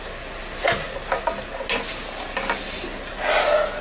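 Crayon tapping on paper on a tabletop as a child draws a pig's eyes: a handful of light, separate taps. Near the end, a short rustle as the paper shape slides across the table.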